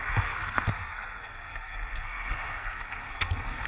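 Riding noise picked up by a bicycle-mounted action camera: wind buffeting the microphone over road and tyre rumble, with low thumps and a couple of sharp clicks near the end.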